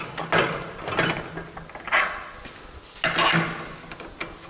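Clamp screws on a drum mixer's top crossbar being tightened with a hand tool: several separate sharp clicks and clanks, roughly one a second, as the tool turns the screws down snug onto the drum.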